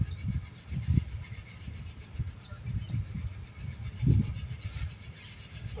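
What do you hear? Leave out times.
An insect chirping in fast, even, high-pitched pulses that keep on without a break, faint, with irregular low rumbles and thumps underneath.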